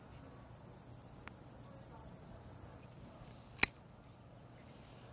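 A flipper folding knife (McGinnis Pro Line Valve) flicked open once about two-thirds of the way in: a single sharp click as the blade swings out on its bearing pivot and locks. Earlier, a high, fast-pulsing buzz runs for a couple of seconds.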